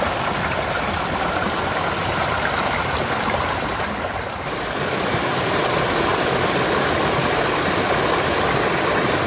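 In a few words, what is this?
waterfall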